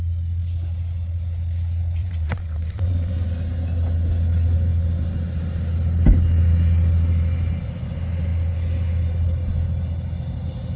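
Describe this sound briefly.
Multi-ring gas burner fed from a gas cylinder, burning with a steady low rumble.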